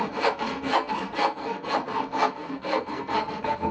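Dovetail backsaw cutting down into the end of a wooden board held in a vise, in steady back-and-forth strokes about two a second.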